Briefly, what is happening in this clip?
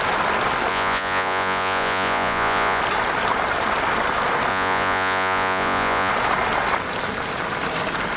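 Whole chickens deep-frying in a large pot of hot oil.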